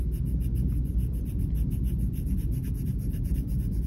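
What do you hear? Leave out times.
Colored pencil shading on paper: rapid, even back-and-forth strokes scratching softly, pressed heavier to build a darker edge of the colored band.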